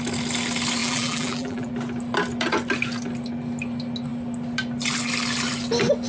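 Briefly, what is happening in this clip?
Hot bone broth being ladled and poured through a metal mesh strainer: a few spells of pouring and splashing liquid, with sharp clinks of metal utensils, over a steady low hum.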